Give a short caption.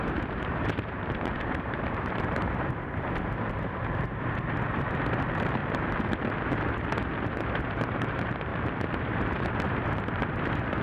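Wind buffeting and crackling on a motorcycle-mounted action camera's microphone at road speed, over the steady low hum of a Yamaha TDM parallel-twin engine cruising at an even speed.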